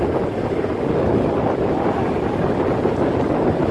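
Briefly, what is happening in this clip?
Motorcycle riding along a paved road: a steady mix of engine and tyre noise with wind rushing over the microphone.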